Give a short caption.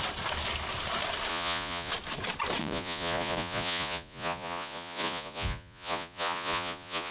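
Polystyrene foam packing case being pulled apart and its top half lifted off: foam rubbing and scraping against foam, with crinkling plastic wrap and scattered light knocks.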